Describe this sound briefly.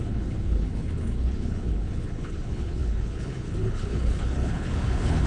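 Street traffic: motor vehicles running steadily.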